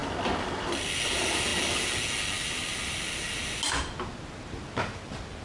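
Bicycle crank turned by hand on a repair stand, the chain and free-spinning rear wheel running with a steady whirring hiss, cut off by a sharp click about three and a half seconds in and a lighter click a second later.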